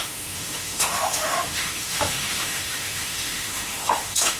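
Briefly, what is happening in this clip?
Metal pots, a pan and cooking utensils clanking and knocking in scattered bursts as a pan of parboiled beef tendon is handled.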